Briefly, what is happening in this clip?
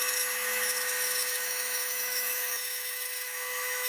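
A string of separate power-tool runs, each a steady whine that cuts off abruptly and starts again at a different pitch.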